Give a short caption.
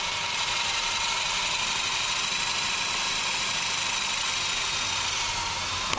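Power drill running steadily with a faint whine as a 1-inch bit cuts through the plastic wall of an Otterbox 3250 case.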